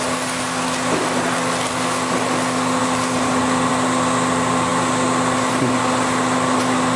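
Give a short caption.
Steady, loud mechanical drone of an indoor pool room's machinery, an even rushing noise with several steady humming tones that does not change.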